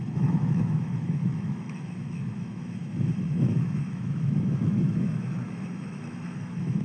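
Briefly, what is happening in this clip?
Wind buffeting the nest camera's microphone as a steady low rumble that rises and falls.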